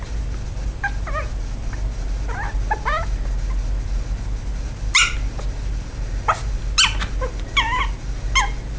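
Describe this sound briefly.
Chihuahua puppy giving short, high yips and whimpers while it plays, many of them falling in pitch. They come scattered and irregular.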